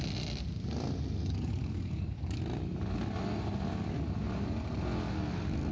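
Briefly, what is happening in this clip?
A group of Harley-Davidson V-twin cruiser motorcycles running together, idling and revving as they pull away one after another, with the engine pitch rising and falling.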